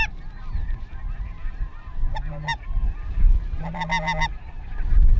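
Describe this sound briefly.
Snow geese calling: many short, high yelping honks overlapping in clusters.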